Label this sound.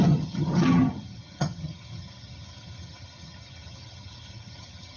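kitchen utensils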